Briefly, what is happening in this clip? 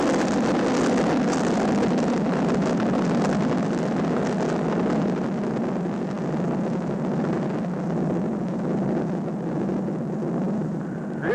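Soyuz rocket engines at liftoff: a loud, steady roar that sets in suddenly and slowly deepens and eases as the rocket climbs away.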